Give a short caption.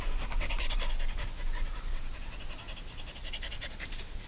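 A rough-coated brindle dog panting rapidly.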